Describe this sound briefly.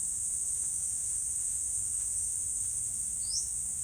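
Forest insects keeping up a steady high-pitched drone.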